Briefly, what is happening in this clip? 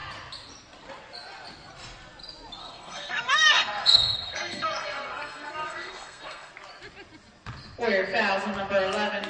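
Basketball being dribbled on a hardwood gym floor.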